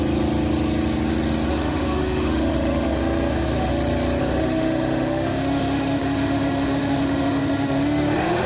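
Drag-racing street car engines held at steady high revs on the start line, the note slowly climbing, then launching about seven and a half seconds in, the pitch bending and wavering as they pull away down the strip.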